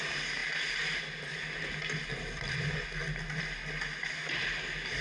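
Ice hockey play: skate blades scraping and carving the ice, with a few sharp clacks of sticks and puck, over a steady low hum.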